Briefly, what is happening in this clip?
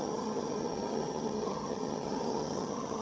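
Steady rushing hum of an electric fan or blower running continuously, while wax is melted.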